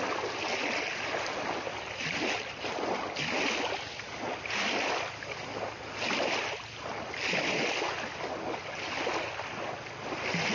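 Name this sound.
waves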